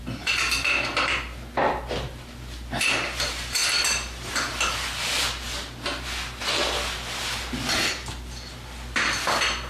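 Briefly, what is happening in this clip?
Irregular metallic clinks, knocks and scrapes of a wrench working the coarse screw-type leveling feet of a DoAll 14-inch surface grinder, over a low steady hum.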